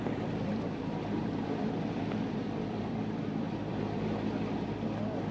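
A boat's engine running steadily at an even pitch, heard from inside its cabin.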